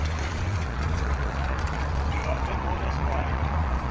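Steady outdoor background noise with a low rumble, and faint voices talking in the distance about halfway through.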